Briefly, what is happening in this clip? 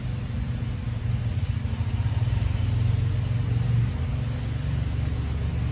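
Steady low rumble with a faint steady hum underneath, swelling slightly a couple of times.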